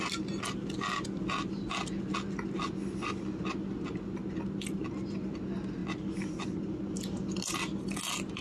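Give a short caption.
Close-up chewing and crunching of baked potato chips: irregular crisp crunches.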